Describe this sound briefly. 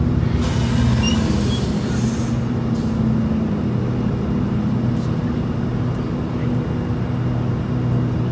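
Diesel locomotive engines running steadily with a low hum, while the air brakes hiss in three spells.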